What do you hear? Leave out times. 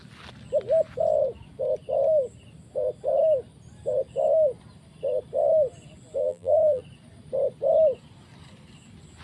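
Spotted dove cooing: repeated low coos in quick groups.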